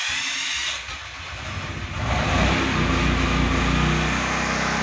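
Natural-gas generator starting: a sudden click, about two seconds of cranking, then the engine catches at about two seconds in and settles into a steady run.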